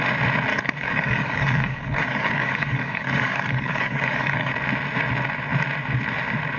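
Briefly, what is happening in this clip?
Inside a moving car's cabin: steady road and engine noise, with heavy rain mixed with hail hitting the roof and windscreen.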